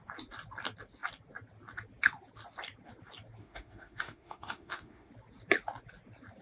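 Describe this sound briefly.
Close-miked eating of spicy fried chicken wings and white rice by hand: irregular crunching bites, crackles and wet chewing, with sharp clicks spread throughout.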